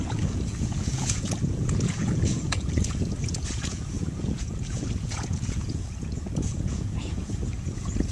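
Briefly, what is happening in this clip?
Wind buffeting the microphone in a steady low rumble, with many small splashes and squelches of water and mud as rice seedlings are pushed by hand into a flooded paddy.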